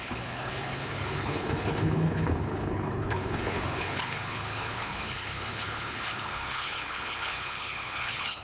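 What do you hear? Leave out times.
Corded circular saw cutting through plywood, running loud and steady through the cuts with a few short dips as the blade moves along the sheet.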